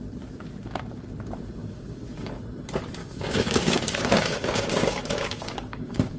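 Flour pouring softly from a paper packet into a plastic bowl, with a few light clicks, then the paper flour packet crinkling louder for about two seconds, starting about three and a half seconds in, as it is handled and put down.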